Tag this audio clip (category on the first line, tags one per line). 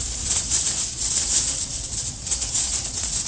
Sound effects > Objects / House appliances
crinkling
tinkle
wire
tinkling
crisp
sparkling
metal
shaking